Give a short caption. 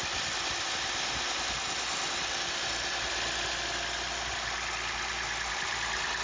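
Toyota Mark X 130-series 250G's 2.5-litre V6 idling steadily, heard up close in the open engine bay; the engine is still cold at −3 °C.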